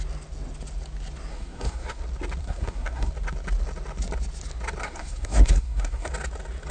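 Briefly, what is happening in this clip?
Ink pens on paper: quick, irregular scratching and tapping strokes of a brush pen and a fine-tipped pen as a sketch is drawn, with a low rumble and a few dull thumps.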